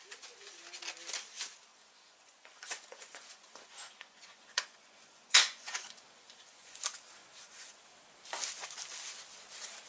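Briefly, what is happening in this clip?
Packaging being cut and pulled off a bicycle frame.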